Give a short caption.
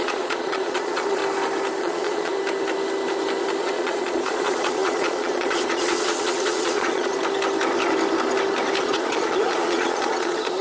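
KiHa 122 series diesel railcar running, its sound played at double speed: a steady engine and transmission hum with a constant fast rattle of clicks from the running gear.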